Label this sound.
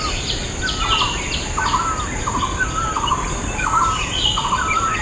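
insects and birds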